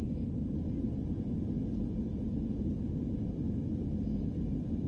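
Jet airliner cabin noise in flight: a steady low rumble of engines and airflow, unchanging throughout.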